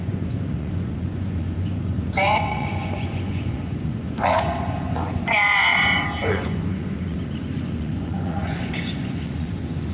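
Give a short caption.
A smartphone ghost-box app (Necrophonic) playing through the phone's small speaker.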